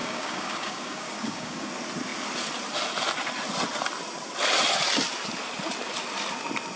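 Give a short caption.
Outdoor ambience.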